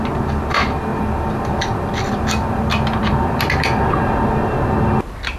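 Sharp clicks and snaps of a stapler being worked open, reloaded and snapped shut by hand. The loudest snap comes about half a second in, with a quick pair around three and a half seconds in and another cluster of clicks near the end.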